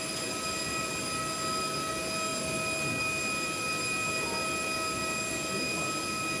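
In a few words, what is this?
vehicle cabin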